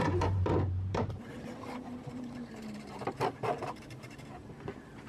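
Felt-tip marker rubbing on a wooden craft mask, with a cluster of light clicks against the table about midway.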